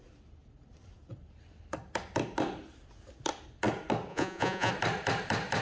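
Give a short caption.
Small hammer tapping a wooden slingshot trigger lever. There are a few taps first.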